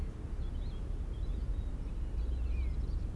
Route Du Capitani, Monferran-Savès, France - lockdown 1 km - noon - angelus rings
recorded during first lockdown, in the field between National 124 and the village (1km from the church was the limit authorized). Zoom H6 capsule xy
2 April 2020, ~12:00